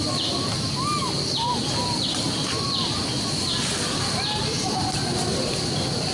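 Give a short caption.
Outdoor ambience.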